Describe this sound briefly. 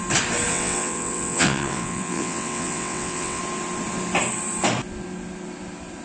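Automatic concrete block making machine running.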